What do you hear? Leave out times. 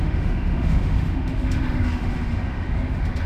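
Scania L113CRL city bus heard from inside the cabin while driving.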